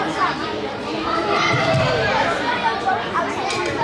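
Many children's voices shouting and calling over one another during play, echoing in a large indoor hall.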